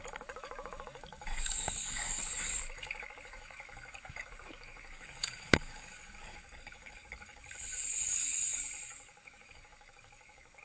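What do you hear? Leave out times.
Open-circuit scuba regulator breathing underwater.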